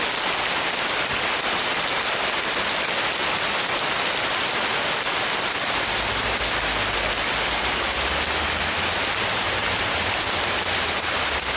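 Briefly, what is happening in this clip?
Steady rain falling, a dense even hiss with fine patter of drops on a surface.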